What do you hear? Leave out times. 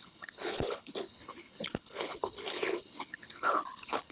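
A person chewing and biting food close to a clip-on microphone: wet, smacking mouth noises with crunches of crisp fried bits, in irregular bursts. A faint steady high whine runs underneath.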